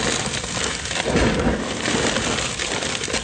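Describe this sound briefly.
Hands crushing and squeezing crumbled purple gym chalk mixed with cornstarch: a dense run of crunching and crackling.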